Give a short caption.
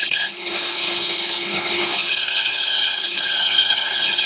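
Bandsaw running with a steady hum while its 3/16-inch, 10 TPI wood blade cuts through a thick wooden blank; the cutting noise rises and eases as the piece is fed along the line.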